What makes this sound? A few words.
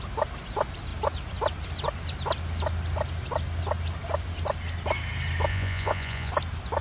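chicken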